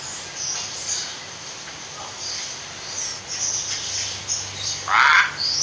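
Common hill myna making short high chirps and whistles, with a louder harsh call about five seconds in.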